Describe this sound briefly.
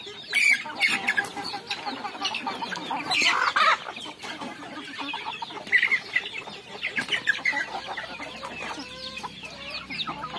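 A flock of young chickens clucking continuously while they feed, many short calls overlapping.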